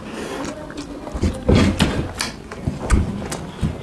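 Eating by hand: irregular clicks and taps of fingers working rice on a steel plate, mixed with chewing, with a louder knock a little under halfway through.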